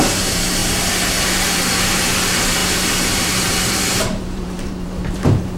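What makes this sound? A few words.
water tap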